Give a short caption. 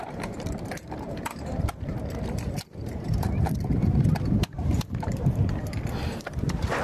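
Irregular metallic clicks and clacks of rifle and light machine gun parts being handled and fitted together during timed weapon assembly, over a murmur of background voices.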